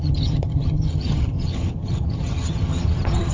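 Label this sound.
bird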